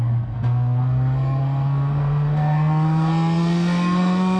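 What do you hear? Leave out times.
Race car engine heard from inside its stripped, roll-caged cabin, pulling hard under acceleration.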